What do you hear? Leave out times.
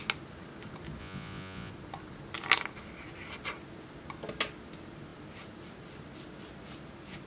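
A thin stick scraping and picking pressed eyeshadow powder out of a plastic compact.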